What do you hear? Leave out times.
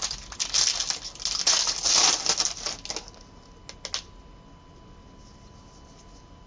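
Bowman baseball cards flipped through by hand: scattered single clicks of card edges.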